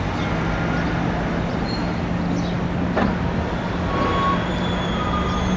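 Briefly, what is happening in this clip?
Freight train of open steel box wagons rolling past close by: a steady rumble of wheels on the rails.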